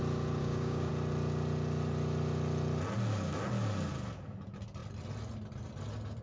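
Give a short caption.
Supercharged Hemi V8 running with its revs climbing steadily.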